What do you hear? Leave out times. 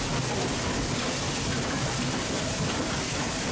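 Steam train in motion behind Pennsylvania Railroad 0-6-0 steam locomotive 643, heard from the car right behind the tender: a steady rumble and rattle of wheels on the rails.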